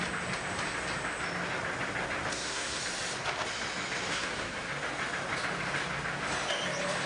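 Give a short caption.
Automatic bag-palletizing machine running: steady mechanical noise with a low hum and scattered clicks and knocks.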